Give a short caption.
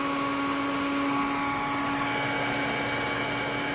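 Countertop blender motor running steadily, blending a thick sauce of water and almond butter.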